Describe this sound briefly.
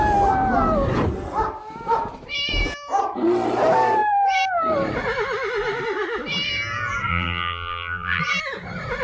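Assorted animal calls and roars following one another: held high calls repeated in short spells.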